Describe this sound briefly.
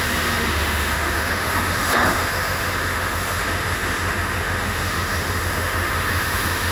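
Diesel engines of a hydraulic excavator and crawler bulldozers running steadily as they work in soft earth fill. A handful of sharp knocks break through the engine drone.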